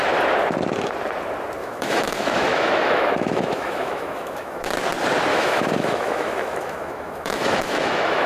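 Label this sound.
firework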